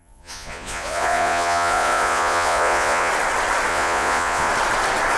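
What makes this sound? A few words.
audience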